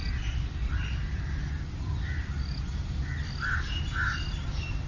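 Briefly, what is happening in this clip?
Small birds chirping, with short separate calls scattered throughout, over a low steady rumble.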